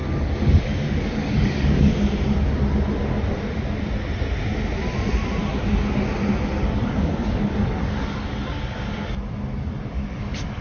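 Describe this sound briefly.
Road traffic with a steady low rumble.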